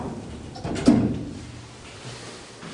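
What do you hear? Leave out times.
Elevator door opening with a low rumble.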